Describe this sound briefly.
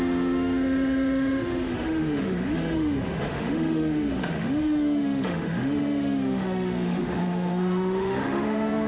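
A Yamaha FZ-09 inline-three engine in a race car, heard from inside the cockpit under hard acceleration.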